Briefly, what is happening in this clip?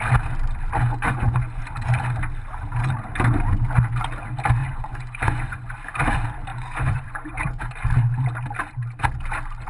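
Water slapping and splashing against the hull of an Optimist sailing dinghy under way, with frequent irregular knocks and a constant wash.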